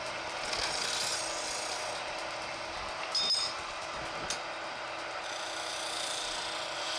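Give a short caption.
Wood lathe running with a steady hum while a hand-held chisel cuts a spinning wooden charpai leg, the scraping of the cut coming and going in repeated bursts as the tool is pressed in and eased off.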